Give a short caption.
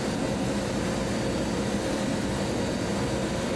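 Steady hiss of a sandblasting gun in a blast cabinet, abrasive stream etching through the stencil on a masked mug, with a steady hum underneath.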